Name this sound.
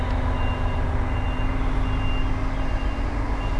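reversing alarm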